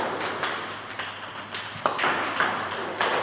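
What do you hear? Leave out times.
Ping-pong balls being served with heavy topspin.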